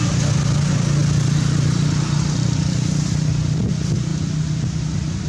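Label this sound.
vehicle engine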